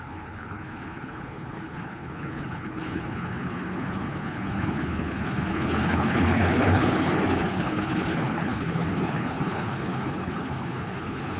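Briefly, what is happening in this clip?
A MAN HLF 20 fire engine's diesel engine running and revving as it pulls away and accelerates.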